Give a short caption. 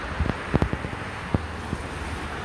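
Steady rushing of wind on the microphone, with a few small knocks from the camera being handled.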